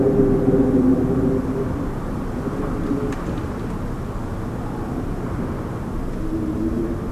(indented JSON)
{
  "title": "Olivais, Portugal - Wind blowing in a resonant space",
  "date": "2014-12-22 19:14:00",
  "description": "Wind blowing in a resonant space (inside the entrance hall of a building with metal doors). Recording with a Blue line AKG MS stereo setup into a Zoom H4n.",
  "latitude": "38.76",
  "longitude": "-9.12",
  "altitude": "85",
  "timezone": "Europe/Lisbon"
}